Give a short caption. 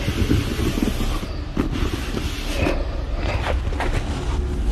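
Rustling and rubbing handling noise in two hissy stretches, with a few light clicks, as the phone is moved about and a hand touches the cardboard shoebox.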